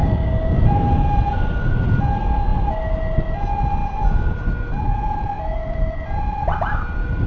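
Emergency siren sounding a steady pattern of held tones that step between a higher and a lower pitch about every half second, over a low rumble of wind and motorcycle engine. Near the end, several short rising chirps join in.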